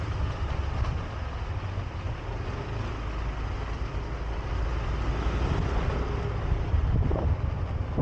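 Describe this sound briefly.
Yamaha scooter ridden slowly, its small engine humming steadily, with wind rumbling on the microphone.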